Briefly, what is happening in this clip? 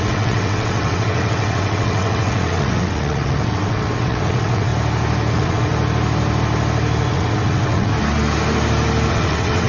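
Scrap car baler's hydraulic power unit running with a steady low hum and a thin high whine.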